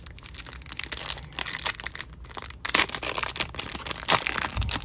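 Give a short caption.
Hands tearing open the wrapper of a Topps Series 2 baseball card retail pack.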